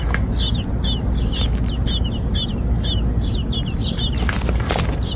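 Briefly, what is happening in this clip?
American robin nestlings begging at the nest.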